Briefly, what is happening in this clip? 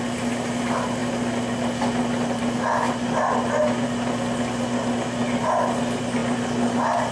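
Electric potter's wheel motor humming steadily as the wheel spins.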